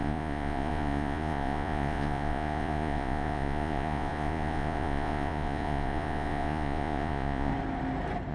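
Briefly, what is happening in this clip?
Kirovets K-700A tractor's V8 diesel engine running steadily under load while pulling a disc harrow, heard from inside the cab.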